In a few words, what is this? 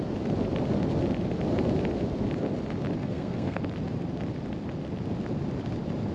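wind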